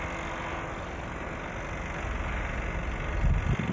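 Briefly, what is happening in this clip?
Outdoor traffic noise: a vehicle's low rumble.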